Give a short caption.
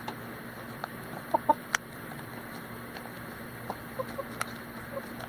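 Chickens foraging in dirt right by the microphone: scattered sharp ticks of beaks pecking the ground, with a few soft clucks.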